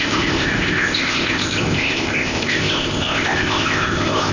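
Shrimp sizzling gently in a nonstick frying pan on a gas burner as they are turned with metal tongs; the pan is not yet fully hot. A steady low hum runs underneath.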